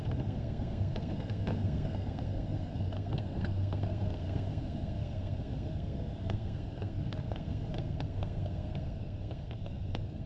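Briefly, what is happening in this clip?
Steady rush of airflow around the canopy of an LS-4a sailplane, heard inside the cockpit, with a low rumble and scattered small ticks and rattles. The glider is on its approach to land.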